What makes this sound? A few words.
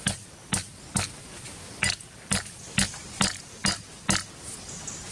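cleaver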